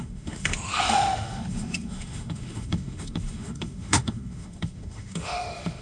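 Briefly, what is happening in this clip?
Hand screwdriver tightening hose clamps on rubber heater hoses: irregular small clicks, scrapes and knocks of the tool and fittings.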